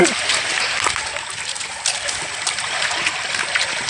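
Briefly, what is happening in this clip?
Water trickling and dripping from a wet mesh harvest net full of live whiteleg shrimp, with many small crackles and splashes as the shrimp flick in the net.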